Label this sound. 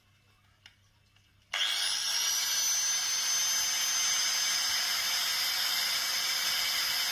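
angle grinder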